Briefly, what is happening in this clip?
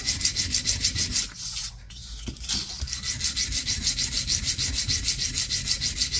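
Steel Dnepr 650 tappet face being lapped flat by hand on 150-grit sandpaper wetted with WD-40, on a flat steel plate.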